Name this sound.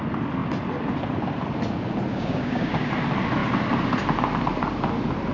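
streetcar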